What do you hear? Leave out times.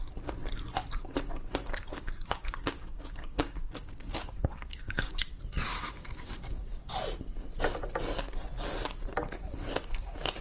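Frozen passion fruit ice being bitten and chewed: dense, irregular crunching and cracking as the ice breaks between the teeth.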